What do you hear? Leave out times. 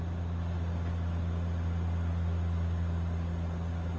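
Steady low drone of a turboprop airliner's propellers and engines heard inside the cabin in flight.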